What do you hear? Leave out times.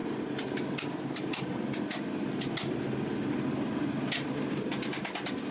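Hammer blows on a glowing-hot steel blade, forge-welded from ball bearings, on an anvil.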